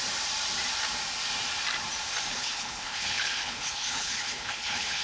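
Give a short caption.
Pakistan Railways HG/S class steam locomotive starting off, with a steady loud hiss of steam escaping low at the cylinders.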